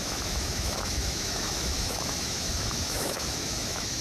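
Chorus of 17-year periodical cicadas: a steady, high-pitched droning buzz that never lets up.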